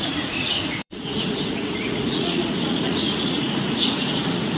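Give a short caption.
Many birds chirping continuously in quick, high, short notes.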